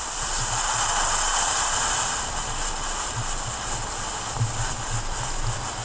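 Steady hiss of a Brasslite II-D alcohol stove's flame burning denatured alcohol under a pot of water.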